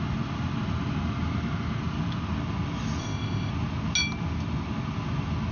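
A spoon clinks once against a ceramic plate about four seconds in, with a short ring, over a steady low rumble.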